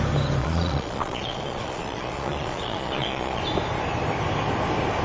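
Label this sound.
SUV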